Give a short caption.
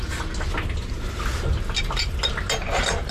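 Steel pipe wrenches clicking and scraping on a threaded valve and pipe fitting as it is tightened, with one wrench holding back.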